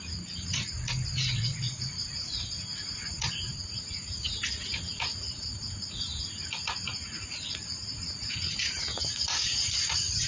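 Steady, high-pitched insect trilling, crickets or similar, with scattered short bird chirps and clicks over it.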